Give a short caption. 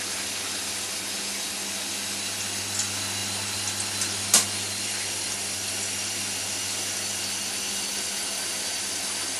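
Hoover Nextra front-loading washing machine going from tumbling into a spin: the motor and drum hum steadily, and a faint whine rises slowly as the drum gathers speed.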